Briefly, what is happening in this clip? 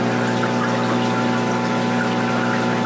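Steady electrical hum of a saltwater aquarium's pumps, with faint running water.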